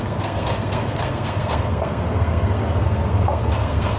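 Chef's knife chopping jalapeño on a wooden chopping board: a quick, regular run of light knocks of the blade on the wood, several a second, over a low steady hum.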